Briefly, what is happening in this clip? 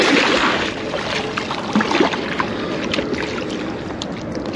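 River water splashing and sloshing around a large sturgeon in the water.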